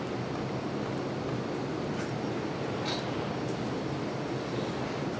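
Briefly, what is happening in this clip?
Steady room noise of a meeting hall.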